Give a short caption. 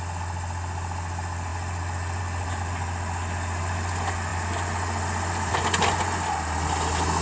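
LiuGong motor grader's diesel engine running steadily as its blade pushes loose soil.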